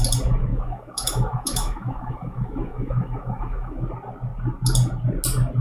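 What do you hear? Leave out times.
Computer mouse clicking at an irregular pace, sometimes two clicks in quick succession, over a steady low hum.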